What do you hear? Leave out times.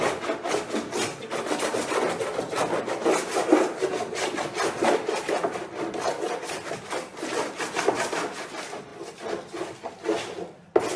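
A painted panel being abraded by hand, sanding or scraping the paint with quick back-and-forth rubbing strokes. It runs in a steady scrubbing rhythm.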